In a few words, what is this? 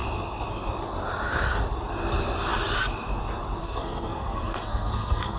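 background tone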